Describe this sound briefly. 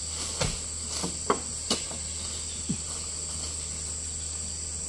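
Steady high-pitched insect chorus, with irregular knocks and thuds as oil palm fruit bunches are thrown up onto a loaded truck and stacked by hand.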